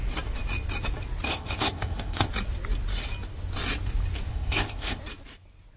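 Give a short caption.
Small hand saw cutting thin wooden branches in quick, uneven strokes.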